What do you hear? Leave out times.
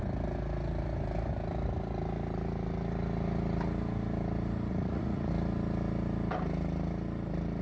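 Engine of a stand-on wheeled mini skid steer running steadily while the machine drives and works its loader arms.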